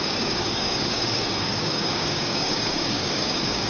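Steady room noise: an even hiss with a faint steady high-pitched whine and a low hum, unchanging throughout.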